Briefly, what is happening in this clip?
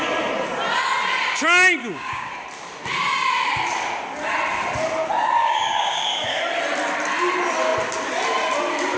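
Basketball game sounds in a reverberant gym: the ball bouncing on the court floor in scattered knocks over a steady background of indistinct voices from players and spectators.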